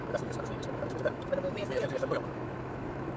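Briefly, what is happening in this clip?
Steady road noise of a car cruising at motorway speed, heard from inside the cabin: tyre hiss on wet asphalt over a low engine hum.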